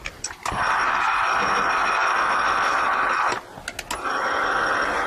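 Small metal lathe running under power, driving a 1/4-20 bottoming tap into a blind hole in a nut. It stops suddenly about three and a half seconds in with a few clicks, then runs again more quietly.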